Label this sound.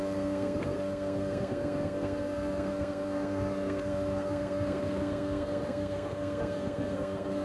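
motorboat engine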